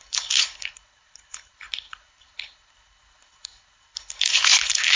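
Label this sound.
piping bag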